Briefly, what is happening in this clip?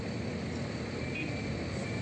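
Engine of a Mercedes-Benz coach bus running as it pulls slowly away, mixed with passing motorcycle engines in steady traffic rumble.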